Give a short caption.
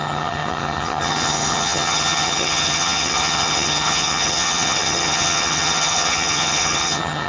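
Large grindstone turning under power with a steel axe blade held against it: a steady drone with a harsh, high-pitched grinding scrape.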